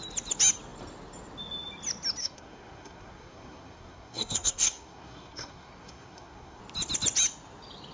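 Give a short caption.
Small songbirds chirping.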